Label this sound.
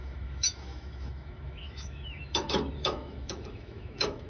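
engine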